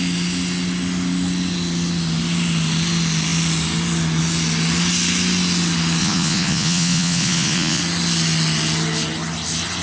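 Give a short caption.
Tractor engine pulling hard under load at a tractor pull.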